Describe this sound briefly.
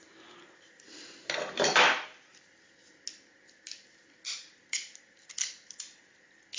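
Hard drive magnet plates being pried apart and handled, metal on metal.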